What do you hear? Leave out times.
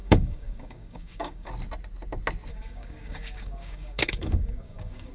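A flat-head screwdriver prying at the plastic dashboard trim of a Nissan Urvan NV350, making scattered clicks and light knocks.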